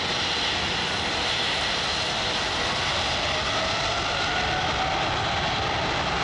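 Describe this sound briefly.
Boeing 777-300ER's two GE90-115B turbofans at takeoff power.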